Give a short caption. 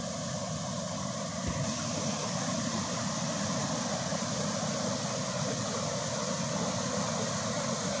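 Shallow stream cascading over rocks.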